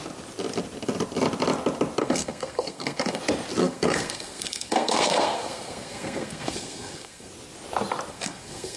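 Hands working rubber heater-core hoses off their fittings, giving scattered small clicks, scrapes and rubs, with a louder rustle about four and a half seconds in and a few faint clicks near the end.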